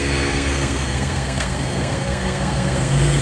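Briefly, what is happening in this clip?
A motor vehicle engine running close by.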